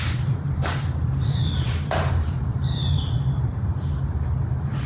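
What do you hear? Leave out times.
Footsteps on laminate flooring: a handful of sharp, irregular taps, with a few short high squeaks, over a steady low hum.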